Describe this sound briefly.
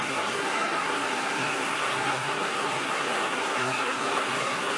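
Indian electric mixer grinder running steadily at full speed, wet-grinding mint, coriander and green chillies with water into a fine paste in its steel jar.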